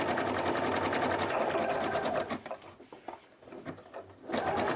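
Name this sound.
sewing machine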